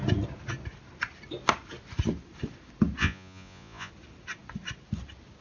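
Dry cloth wiped over a plastic wall socket and tiles, giving faint rubbing with scattered light clicks at irregular intervals.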